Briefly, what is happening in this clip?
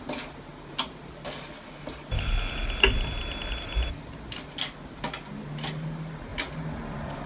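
Small plastic LEGO pieces clicking and tapping on a tabletop as they are picked up and sorted by hand, in scattered sharp clicks.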